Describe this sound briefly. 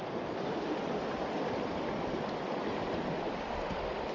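Steady rush of a fast-flowing river running over rocks and riffles.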